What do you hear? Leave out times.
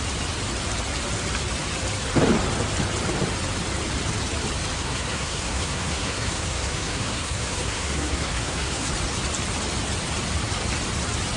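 Steady rain falling and dripping.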